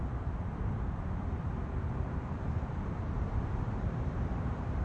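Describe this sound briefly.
Steady road traffic noise, a constant wash of cars.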